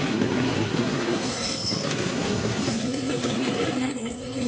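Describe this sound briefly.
Intermodal freight train of truck trailers and containers on flatcars rolling past, a steady rumble and clatter of steel wheels on the rails.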